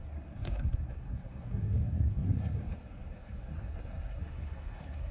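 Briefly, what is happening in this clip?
Knocks and clatter of handling on a small boat while a caught fish is moved into a cooler box.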